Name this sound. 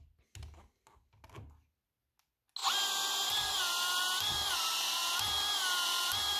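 PEX expansion tool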